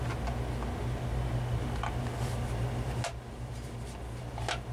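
A steady low electric hum with several sharp plastic clicks and knocks of small fan parts being handled; the hum's upper hiss eases a little past halfway.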